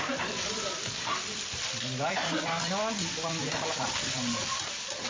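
Frog adobo sizzling in oil in an aluminium wok while a spatula stirs it, scraping and clicking against the metal. The liquid has cooked down so only oil is left, and the meat and peppers are frying in it.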